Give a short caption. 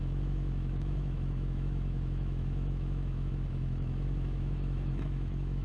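BMW S1000RR inline-four sports bike engine idling on the starting grid.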